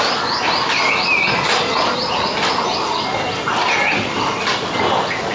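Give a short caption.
Small birds chirping: a steady scatter of short high chirps.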